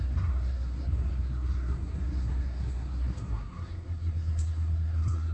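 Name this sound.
bird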